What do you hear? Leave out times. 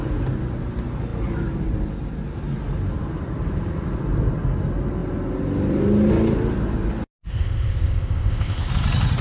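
Car engine revving up under hard acceleration.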